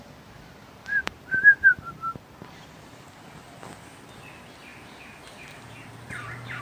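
A quick run of about six short, clear whistled notes that fall slightly in pitch, with a sharp click among them, then a fainter, busier cluster of whistled chirps near the end.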